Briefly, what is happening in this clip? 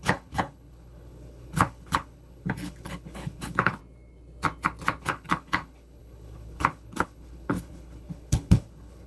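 Chef's knife chopping an onion on a wooden cutting board.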